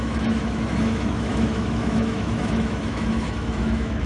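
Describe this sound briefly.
Vector TF-156 roller compactor running under power: a steady mechanical hum with a faint regular pulse.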